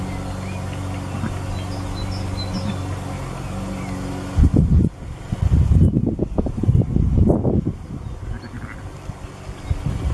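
A ewe making low, rough, pulsing calls to her newborn lambs, in several loud bursts through the second half, over a steady low hum. Faint birdsong early on.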